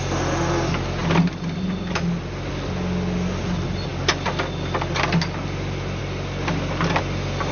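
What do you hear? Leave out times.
John Deere 310A backhoe engine running steadily under hydraulic load while the bucket digs around a stump.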